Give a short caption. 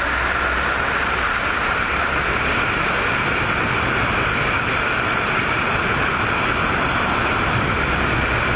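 Freefall airflow blasting over the camera microphone.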